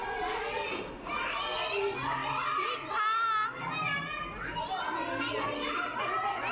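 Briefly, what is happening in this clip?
A classroom full of excited children all shouting and chattering at once.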